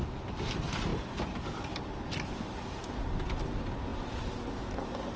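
Handling noise at a portable fridge: the lid is lifted and cans are moved about inside, giving scattered clicks and knocks, the sharpest a little before the end.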